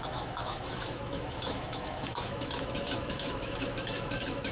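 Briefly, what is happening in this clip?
Metal ladle clanking and scraping against a steel wok in quick, irregular strokes as vegetables and noodles are stir-fried, over a steady sizzle and the rush of the gas wok burner.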